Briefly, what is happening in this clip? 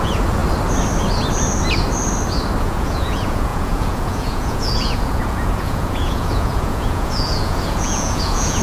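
Small birds chirping in short, high calls scattered throughout, over a steady background hiss.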